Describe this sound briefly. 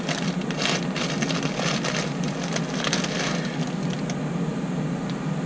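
Small electric hot pot heating water under its glass lid: a steady low hum.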